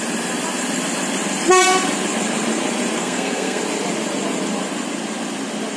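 Prameks diesel multiple unit passing close by, a steady rumble of wheels and running gear. About one and a half seconds in, one short, loud horn toot.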